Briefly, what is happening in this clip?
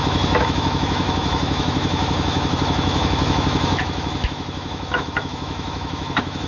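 Large sawmill band saw running steadily with its blade cutting lengthwise through a log.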